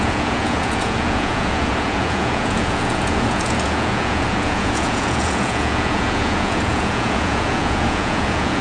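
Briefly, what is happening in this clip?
Steady, loud background noise with a low hum, like traffic or a ventilation fan.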